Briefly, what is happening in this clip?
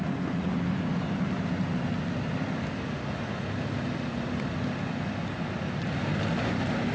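A vehicle passing.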